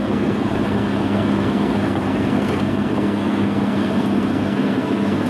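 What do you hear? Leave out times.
Caterpillar D6R crawler dozer at work: its diesel engine running steadily under load, with the clatter of the steel tracks as it pushes and spreads crushed stone.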